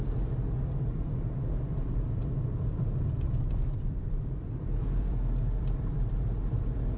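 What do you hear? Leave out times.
Fiat Multipla engine and tyre noise heard from inside the cabin while driving in town, a steady low hum.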